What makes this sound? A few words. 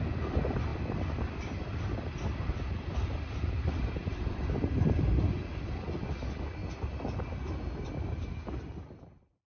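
freight train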